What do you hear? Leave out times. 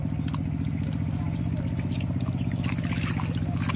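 A small engine running steadily, a low drone with a fast regular pulse, with scattered soft wet slaps and clicks of hands patting and smoothing mud.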